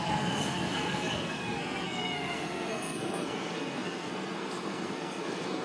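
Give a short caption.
A Market-Frankford Line train pulling into the station and slowing to a stop.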